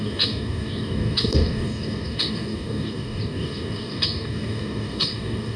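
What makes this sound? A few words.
air rifle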